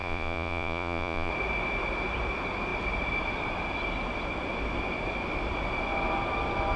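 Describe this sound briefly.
Fighter jet engine running steadily.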